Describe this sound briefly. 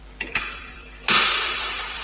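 Metal altar vessels being handled: a scatter of small clicks and clinks.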